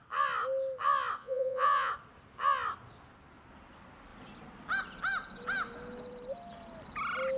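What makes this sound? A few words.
animal calls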